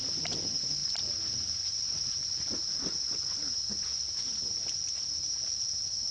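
Insects droning outdoors: one steady, high-pitched tone held without a break, with a single sharp click about half a second in.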